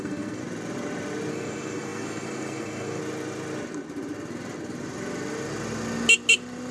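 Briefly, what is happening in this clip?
A 49.5cc Propel Del Ray scooter engine running.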